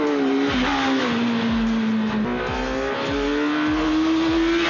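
Kawasaki Z1000's inline-four engine through Akrapovic carbon slip-on exhausts, running hard at high revs under throttle as the motorcycle rides toward the pass. The pitch holds high, dipping briefly near the start and again about four and a half seconds in.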